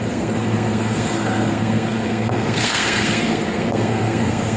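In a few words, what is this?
machinery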